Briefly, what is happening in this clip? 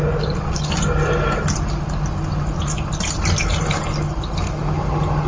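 White wine poured from a glass over meat into a stainless steel roasting pan, faintly splashing and dripping, with a few light knocks.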